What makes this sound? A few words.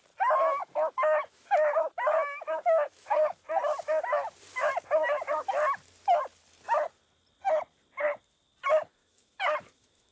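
beagle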